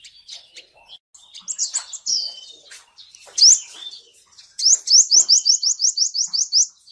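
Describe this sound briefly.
Sunbird singing.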